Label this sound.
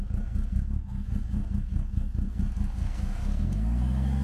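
SUV engine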